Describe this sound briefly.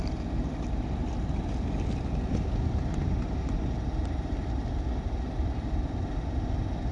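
Passenger train hauled by an electric locomotive pulling into a station platform.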